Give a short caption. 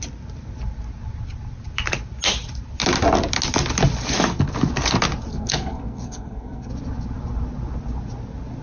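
Marker nib scratching and rubbing on paper in short, repeated colouring strokes, faint.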